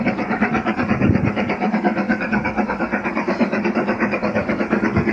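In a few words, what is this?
steam locomotive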